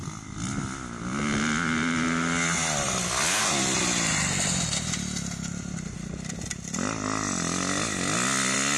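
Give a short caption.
Kawasaki KX250F single-cylinder four-stroke dirt bike engine revving up and falling back again and again as it is ridden hard around a motocross track, growing loud as it comes close and fading as it moves away, several times over.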